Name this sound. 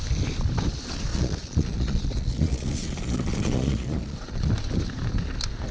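bicycle brakes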